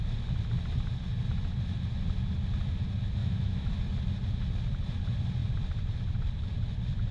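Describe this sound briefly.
Inside a car's cabin at highway speed: a steady, loud low rumble of road and wind noise with the engine droning underneath.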